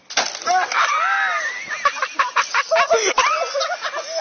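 A sudden crash and splash about a third of a second in as a man on a wooden plank drops into the water, followed by loud, excited shouting and shrieking voices.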